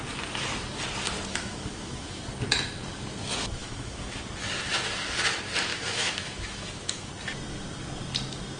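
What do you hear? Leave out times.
Yellow watermelon flesh being broken out of its rind and dropped into a glass dish: irregular wet scraping and rubbing.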